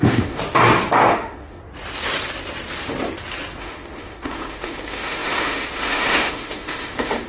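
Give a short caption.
A clear plastic bag crinkling and rustling as it is pulled off a large model car.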